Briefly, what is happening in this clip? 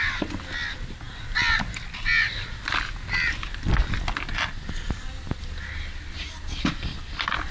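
Dry red dirt balls crushed and crumbling between the fingers in a plastic tub: scattered gritty crackles with a couple of heavier thuds as lumps break or drop. A bird calls repeatedly in the background.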